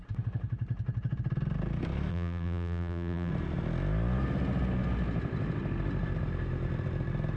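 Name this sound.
snowmobile engine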